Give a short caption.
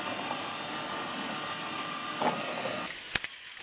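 Small DC gearmotor of a cycloid drawing machine running steadily with a high whine as it turns the plastic gears and linkage arms.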